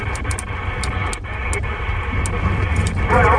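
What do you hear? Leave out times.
Distorted single-sideband voices from distant CB stations over steady band hiss, heard from a President Lincoln II+ 27 MHz transceiver in upper sideband.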